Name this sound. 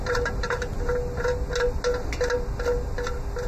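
metal clinks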